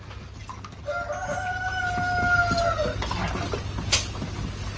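A rooster crowing: one long, fairly level crow starting about a second in and lasting about two seconds, dropping at its end. A sharp click follows near the end, over a low steady hum.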